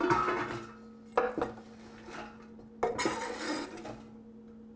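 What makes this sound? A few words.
knife chopping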